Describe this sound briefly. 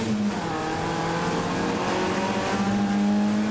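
Onboard sound of a BMW E30 318iS rally car's 1.8-litre four-cylinder engine running hard at high revs, heard inside the cabin.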